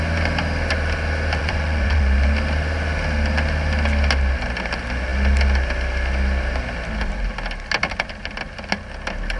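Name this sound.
diesel engine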